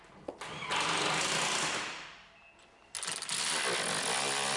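Cordless impact wrench hammering on suspension bolts in bursts: a burst of about a second starting about a second in, then a longer one from about three seconds in.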